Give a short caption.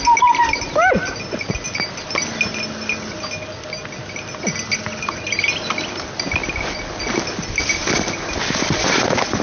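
Hare hound working the scent on a hillside, its collar bell jingling steadily as it moves.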